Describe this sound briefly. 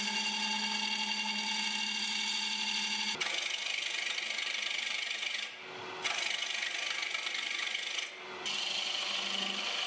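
Wood lathe running while a turning tool cuts the spinning segmented poplar-and-walnut blank: a steady scraping cut over the lathe's hum.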